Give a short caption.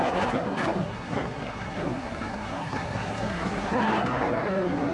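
Vulcan Foundry 0-4-0 diesel shunting locomotive running as it draws slowly closer along the track, its engine note mixed with wheels rolling over the rails.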